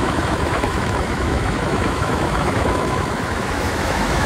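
Steady road noise of vehicles driving on a wet asphalt road, growing a little louder near the end.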